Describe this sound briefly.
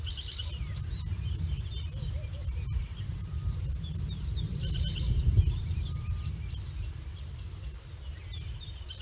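Bush ambience: insects keep up a steady high drone.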